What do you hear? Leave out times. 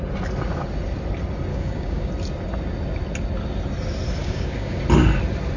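Outdoor seaside ambience: a steady low rumble of wind on the microphone with ocean surf hissing.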